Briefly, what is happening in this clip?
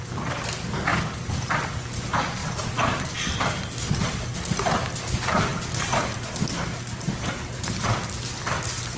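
Hoofbeats of a cantering palomino horse on sand arena footing.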